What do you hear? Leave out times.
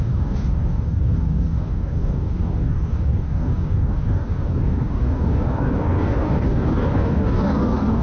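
Steady low outdoor rumble.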